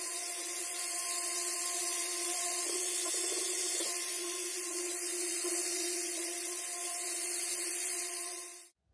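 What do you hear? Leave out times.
Handheld power tool spinning a wire brush wheel against a cast aluminium block, cleaning up the casting's surface: a steady motor whine with the scratch of the wire bristles.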